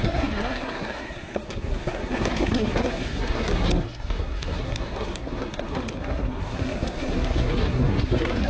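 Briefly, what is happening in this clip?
Pivot Switchblade mountain bike ridden fast down a dirt trail: a continuous rumble of tyres on dirt, broken by frequent knocks and rattles over bumps, with wind buffeting the microphone.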